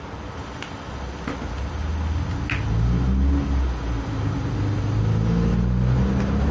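Folding picture cube handled and folded, its blocks clicking together three times in the first three seconds, the last click the sharpest. Underneath, a low rumble grows louder from about two seconds in.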